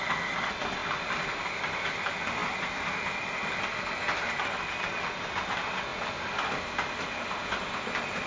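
HO-scale model train rolling slowly along the track, its wheels giving faint, irregular clicks over the rail joints.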